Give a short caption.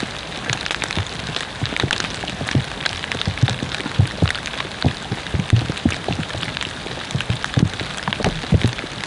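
Rain falling, a steady hiss with many sharp, irregular drop ticks landing close by.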